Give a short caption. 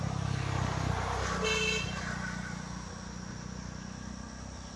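A motor vehicle passing close by.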